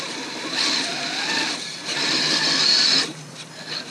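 Traxxas UDR RC truck's electric motor and drivetrain whining in two bursts of throttle, each about a second long, as its tyres work on snow.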